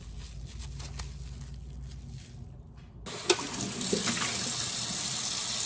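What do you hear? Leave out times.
A kitchen knife chopping an onion on a wooden cutting board.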